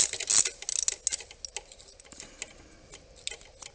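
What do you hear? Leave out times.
Socket ratchet clicking in quick repeated strokes as a freshly loosened glow plug is backed out of a VW ALH TDI diesel's cylinder head.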